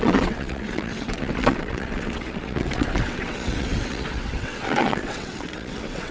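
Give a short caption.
Mountain bike ridden fast along a trail: wind buffets the microphone, with scattered knocks and rattles from the bike.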